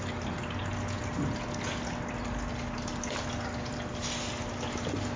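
Steady low hum over a soft hiss of room noise. A few faint light taps stand out, with a short scratchy rustle about four seconds in.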